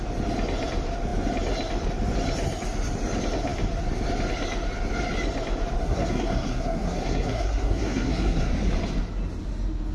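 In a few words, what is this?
passenger train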